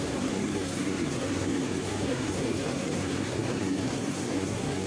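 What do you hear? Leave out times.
Rice mill machinery running steadily: electric motors and belt-driven paddy-cleaning machines giving a loud, continuous mechanical hum.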